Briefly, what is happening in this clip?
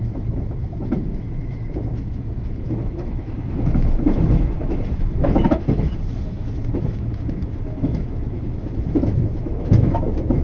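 A 381-series electric express train running, heard from inside the passenger cabin: a steady low rumble with the wheels clacking over rail joints and points.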